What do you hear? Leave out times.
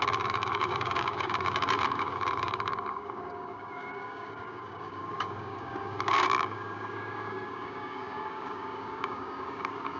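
Subaru Impreza rally car's flat-four engine heard from inside the cabin, its pitch rising and falling as the car accelerates and lifts off for corners, with occasional sharp knocks.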